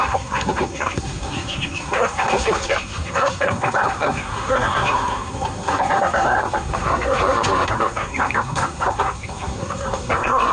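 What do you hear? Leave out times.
Chickens clucking.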